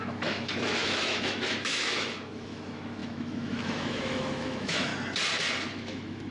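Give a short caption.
Metal clanking and rattling as the steel mesh tailgate of a utility trailer is lowered and its frame knocks about, in several rattly bursts.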